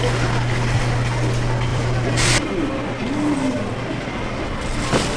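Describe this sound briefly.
Busy market ambience: indistinct background chatter with scattered clicks and clatter.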